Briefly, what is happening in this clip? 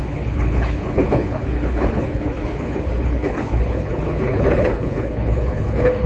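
Meitetsu 6000-series electric train running along the line, heard from the driver's cab: a steady rumble of wheels on rail with occasional clacks over rail joints.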